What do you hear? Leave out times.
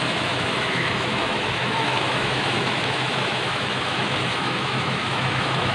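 Hot oil sizzling steadily as balls of banana-and-wheat-flour batter deep-fry in a pan.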